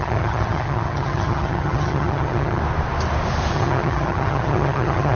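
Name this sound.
tent fabric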